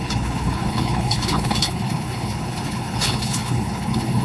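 Hitachi Zaxis 110 excavator's diesel engine running steadily under load while its rotary mulcher head grinds chipped oil palm trunk debris. Irregular sharp cracks and ticks are heard as chips and debris are struck, a cluster about one and a half seconds in and another about three seconds in.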